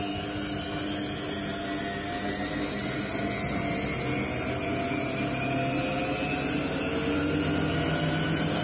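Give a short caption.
Front-loading washing machine running, its motor and turning drum giving a steady hum with several tones. The tones slowly rise in pitch and grow louder as the drum speeds up.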